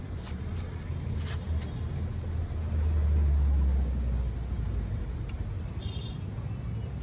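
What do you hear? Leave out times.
Steady rumble of street traffic with voices in the background.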